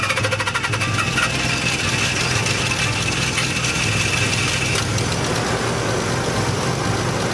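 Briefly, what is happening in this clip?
Nissan Fairlady Z32's V6 engine idling steadily after starting up from winter storage.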